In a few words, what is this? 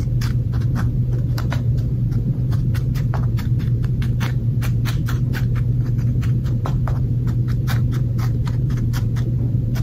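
seed sowing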